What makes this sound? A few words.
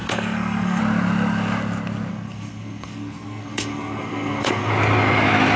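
vehicle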